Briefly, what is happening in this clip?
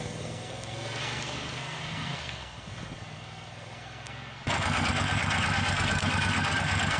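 A motorcycle pulling away, its engine sound dropping in pitch and fading.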